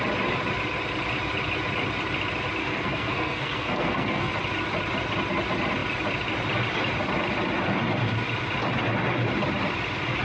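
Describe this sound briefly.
Large TCM forklifts' diesel engines running steadily under load while lifting a heavy transformer, with a few brief sharp clicks scattered through.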